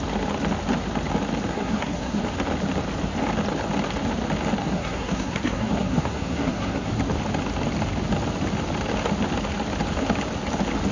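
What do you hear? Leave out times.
Rain from a thunderstorm falling steadily and hitting surfaces, an even hiss without a distinct thunderclap.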